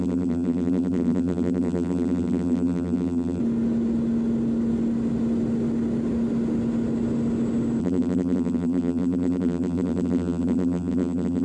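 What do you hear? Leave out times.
Cabin noise inside a Boeing 717, heard at a window seat right beside its rear-mounted Rolls-Royce BR715 turbofan: a loud, steady rushing noise with a strong, unchanging hum held at one pitch.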